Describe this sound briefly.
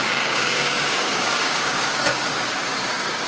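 Model railway trains running on sectional track: the locomotives' small electric motors whirring and the wheels rattling over the rail joints.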